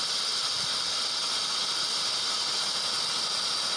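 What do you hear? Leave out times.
Compressed air hissing steadily out of the opened condensate drain valve of an air compressor's tank as the condensate is blown out.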